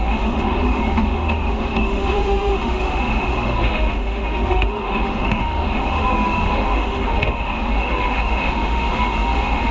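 Side-by-side UTV's engine running while driving, its pitch rising and falling with the throttle, with a brief dip in level about five seconds in.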